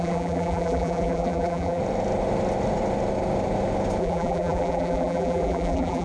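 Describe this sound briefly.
Vauxhall Firenza saloon race car engine under load, heard from inside the cockpit, holding a loud, fairly steady note.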